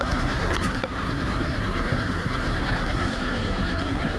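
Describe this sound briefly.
Small boat's outboard motor running steadily as the boat moves along.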